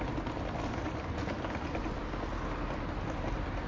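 Steady city traffic noise of road vehicles running past.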